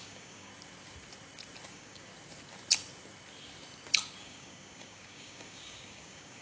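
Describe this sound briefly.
Someone chewing ripe jackfruit bulbs, quietly, with about five short sharp clicks scattered through.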